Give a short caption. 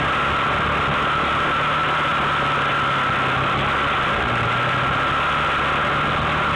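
Yamaha Big Bear 400 ATV's single-cylinder four-stroke engine running steadily under way, its pitch stepping a little as the throttle changes.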